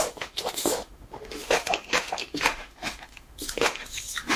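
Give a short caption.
Close-miked eating of jjajangmyeon, noodles in thick black bean sauce: wet slurping and chewing with many quick, sticky mouth clicks in an irregular run.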